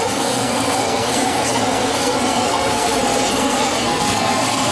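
Steady hiss of beef chunks frying in a large wok over high heat.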